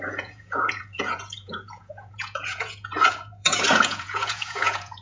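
Metal spatula stirring a freshly watered curry in a metal kadai, in irregular strokes of scraping against the pan and wet sloshing of the liquid.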